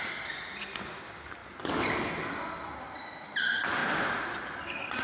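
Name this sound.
badminton rally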